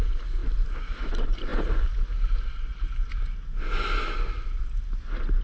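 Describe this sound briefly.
Paddle strokes from a stand-up paddleboard on calm water: the blade dipping and pulling, with water swishing and dripping off it in an uneven rhythm.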